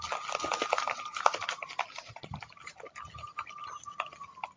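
Hand squishing and kneading thick egg-and-gram-flour batter in a plastic bowl: faint wet squelching clicks, densest in the first two seconds and then sparser. A faint steady high whine runs behind them and stops shortly before the end.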